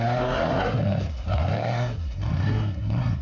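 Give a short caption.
Formula Offroad buggy engine revving hard on a steep sand and gravel climb.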